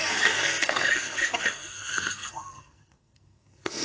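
A man's long, hoarse, wheezing vocal noise for about two and a half seconds, then quiet.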